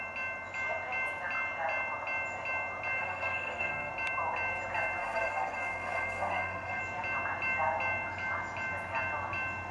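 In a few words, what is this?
commuter train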